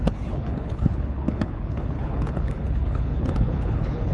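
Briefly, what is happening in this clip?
Wind buffeting the microphone, a steady rumble with scattered small clicks and taps through it.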